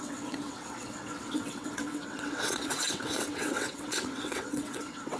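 A person eating noodles with a fork from a ceramic bowl: a few sharp clicks of the fork on the bowl, about two and four seconds in, and a wet slurp of noodles between them.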